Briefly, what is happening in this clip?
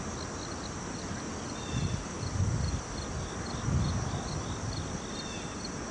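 Crickets and other insects trilling steadily in a high, pulsing chirr.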